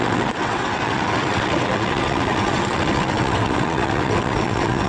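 Fire truck engine running steadily with a constant low hum under a dense wash of noise.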